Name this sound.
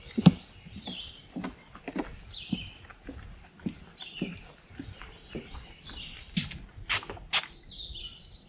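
footsteps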